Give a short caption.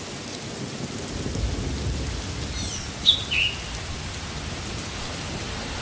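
Steady rain falling on forest foliage.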